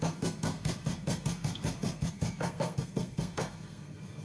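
Black peppercorns being crushed with a rapid run of hard taps, about six or seven knocks a second for about three and a half seconds, then a single knock near the end.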